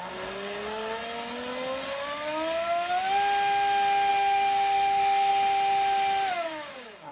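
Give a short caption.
Turnigy 2826-6 2200kv brushless outrunner motor spinning an APC 6x4 electric propeller on a 4-cell pack.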